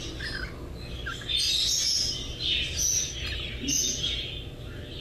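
Parrot chicks being hand-fed from a syringe, making a few short, high begging squeaks and chirps in quick groups.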